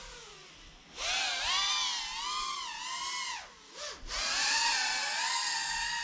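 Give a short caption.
GEPRC FPV quadcopter's brushless motors whining in flight, the pitch sweeping up and down with the throttle and cutting out briefly several times as the throttle is dropped. The whine is loudest in a few close passes.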